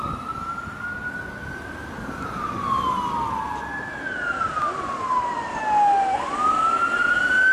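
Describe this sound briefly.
Police car siren on a slow wail. Each cycle rises quickly, holds briefly.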